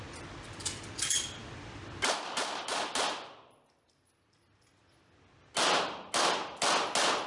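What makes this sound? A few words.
pistol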